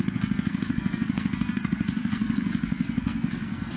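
Homemade farm truck's single-cylinder diesel engine chugging at a fast, even beat as it hauls a full load of rice sacks, with a light regular ticking over the engine note.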